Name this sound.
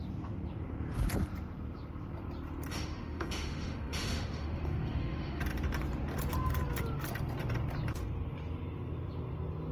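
goldfinch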